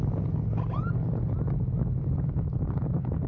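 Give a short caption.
Wind buffeting the microphone over the steady rumble of a police motorcycle riding at speed, with a few short rising siren chirps scattered through.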